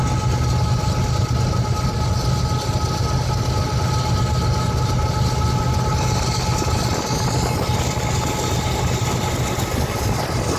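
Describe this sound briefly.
Freight train with a GE diesel locomotive rolling by, heard from a car keeping pace with it: a steady low rumble of locomotive and wheels mixed with road noise, with two steady whining tones throughout.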